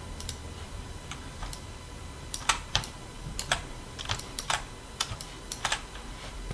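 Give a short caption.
Computer keyboard keys tapped in short irregular runs, faint sharp clicks over a low hum.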